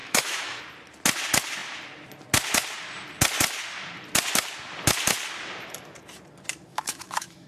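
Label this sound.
rifle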